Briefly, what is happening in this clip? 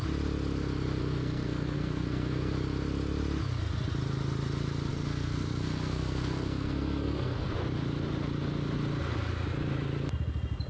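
Mahindra Mojo's 295 cc single-cylinder engine and exhaust running as the bike rides through traffic.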